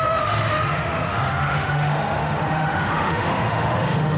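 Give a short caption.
Nissan S15 Silvia's engine running hard on a circuit lap, with the tyres squealing through the corners.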